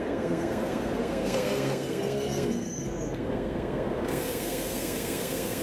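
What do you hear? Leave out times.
TEP70 diesel locomotive running its V16 diesel engine steadily as it rolls slowly past.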